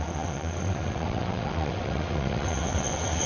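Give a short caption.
E7-series Shinkansen train pulling into the platform to stop, its running noise growing steadily louder as it nears.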